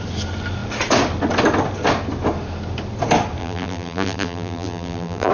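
Hand pop-rivet tool clicking and knocking as it is fitted onto a rivet and worked. About eight irregular sharp clicks, with the sharpest snap near the end.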